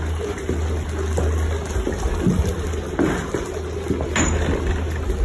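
Steady running and splashing of water from the ornamental ponds beside the entrance path, with a few footsteps on the concrete walkway.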